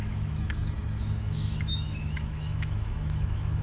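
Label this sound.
cough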